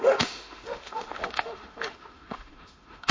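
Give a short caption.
Several dogs barking in quick succession.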